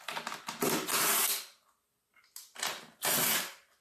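Power driver with a 10 mm socket spinning off the nuts that hold a Powermore 140cc mower engine's recoil starter, running in two short bursts.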